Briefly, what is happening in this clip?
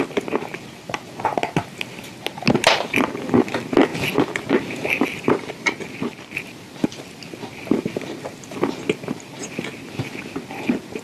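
A person biting and chewing a crumbly chunk close to the microphone, with many sharp crunches and chewing sounds.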